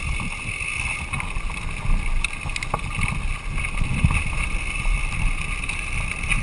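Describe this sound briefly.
Wind rushing over the camera microphone and a low rumble of mountain bike tyres rolling over a dirt singletrack, with scattered clicks and rattles from the bike over bumps.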